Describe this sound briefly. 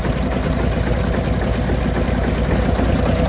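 Vintage R.A. Lister stationary engine running steadily with an even, rapid beat.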